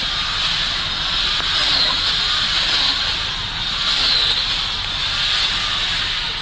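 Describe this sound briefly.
Steady hiss of road traffic on a wet street in the rain.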